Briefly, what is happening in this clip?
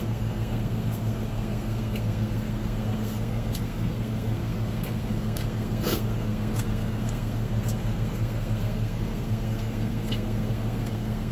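Steady low hum of a car idling, heard from inside the cabin.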